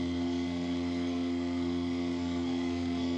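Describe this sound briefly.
Small outboard motor running at a steady speed, pushing a small inflatable boat along; one even engine note that holds without rising or falling.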